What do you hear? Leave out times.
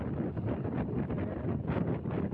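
Steady wind buffeting the microphone of a camera on a moving motorcycle, a dense rushing noise that covers most other sound.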